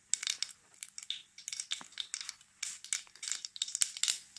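Mustard seeds crackling and popping in hot oil in a pressure cooker, a scatter of irregular sharp pops. This is the tempering stage: the seeds are spluttering in hot oil before the whole spices go in.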